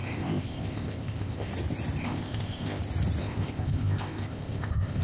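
Outdoor ambience around a grazing flock of sheep and goats: a low, uneven rumble with faint animal sounds and no clear calls, and a single short knock about four and a half seconds in.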